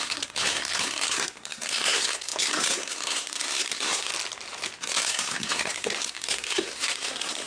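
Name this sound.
plastic bag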